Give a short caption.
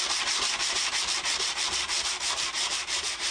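Knife blade hand-sanded with P120 sandpaper while clamped in a vise: fast, steady back-and-forth strokes of the abrasive over the steel.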